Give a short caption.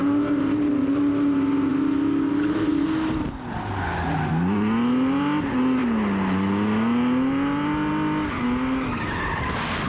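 Drift car engine held high in the revs, its pitch swinging up and down as the throttle is worked, over steady tyre squeal and skidding.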